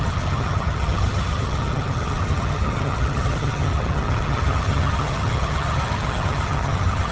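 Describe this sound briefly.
Caterpillar hydraulic excavator's diesel engine running steadily: a deep, continuous drone with a fainter higher hum over it.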